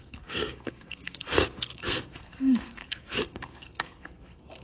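Close-up eating sounds: slurping garlic-sauced glass noodles and sucking steamed scallop off its shell, with wet chewing, in about half a dozen separate short bursts.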